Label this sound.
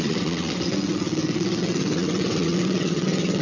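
vehicle engine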